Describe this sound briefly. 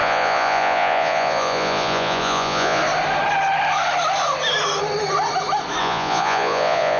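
A monster's continuous shrill screeching, made of wavering cries that rise and fall over and over, mixed with a woman's screams of terror.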